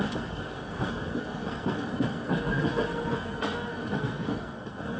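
Rajdhani Express passenger coach running on the rails, heard from an open door: a steady rumble of wheels on track with irregular clacks and knocks.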